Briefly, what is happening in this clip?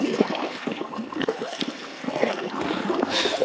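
Kayak paddle strokes: the blades dip and pull through the water with irregular splashing, and drips run off the paddle onto the inflatable hull.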